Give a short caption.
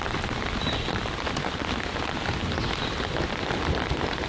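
Steady rain falling on forest foliage.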